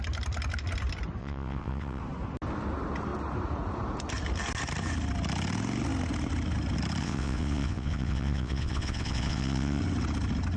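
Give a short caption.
Harley-Davidson V-twin engine of a custom chopper running with a steady, lumpy idle.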